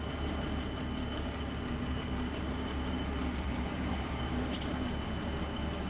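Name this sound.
dump truck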